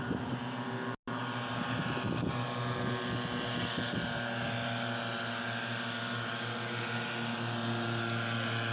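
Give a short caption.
A steady engine drone made of several even tones.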